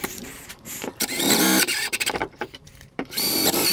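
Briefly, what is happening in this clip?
Cordless Milwaukee driver driving 1-inch drywall screws through a sanding pad into a 3D-printed plastic sander body. It runs in about three short bursts of motor whine, with clicks of handling between them.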